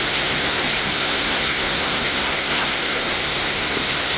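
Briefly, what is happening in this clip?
Waterfall pouring in many thin streams, a steady, even rush of falling and splashing water heavy in the high end.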